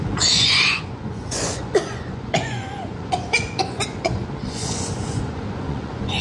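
A boy coughing and gasping from the burn of very spicy noodles: a hard cough near the start, then a string of short strained squeaks and gasps, and another cough near the end. A sharp click comes about two seconds in.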